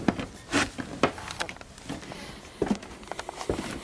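Handling noise from a handheld camera being carried along, with footsteps on a dusty concrete floor: irregular knocks, clicks and rubbing, the loudest just at the start.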